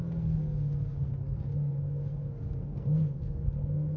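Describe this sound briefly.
Dodge Charger SRT Hellcat's supercharged Hemi V8 heard from inside the cabin on track, over a steady rumble of road noise.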